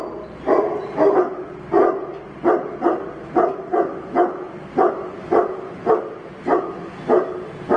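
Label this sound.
dog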